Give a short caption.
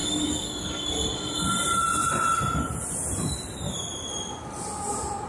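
An R62A subway car running, heard from inside the car: a steady rumble of wheels on track, with several high-pitched squealing tones from the steel wheels on the rails held through it.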